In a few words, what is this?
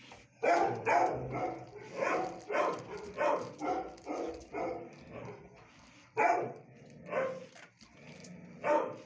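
dog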